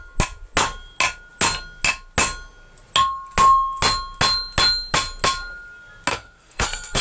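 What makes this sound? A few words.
hammer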